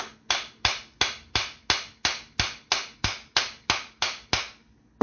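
Hammer tapping steadily, about three blows a second, driving a new bearing into place on a circular saw's armature; a louder double blow near the end.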